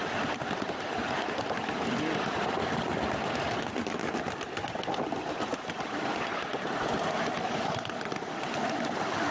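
Ride-on miniature railway cars rolling along the track, a steady rattling rumble with many quick clicks and clacks from the wheels and couplings.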